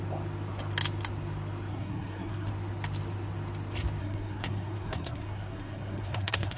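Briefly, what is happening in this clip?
Steady low mechanical hum, like a fan or pump.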